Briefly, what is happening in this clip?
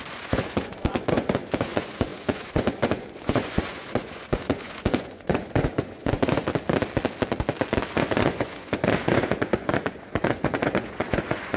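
Many fireworks going off at once.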